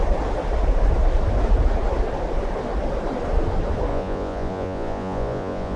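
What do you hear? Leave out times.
Mountain river rushing over rocks.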